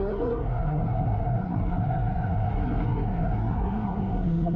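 Toyota JZX100 Mark II's turbocharged straight-six held at steady revs in third gear, foot down, while drifting, with a warbling tire squeal in the first half-second. Near the end the steady note drops away and a quick run of sharp pops follows.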